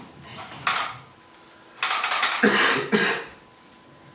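Small audience in a little room laughing in a short burst about one and a half seconds in, after a brief sound about half a second in.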